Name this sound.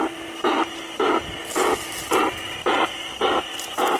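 model steam locomotive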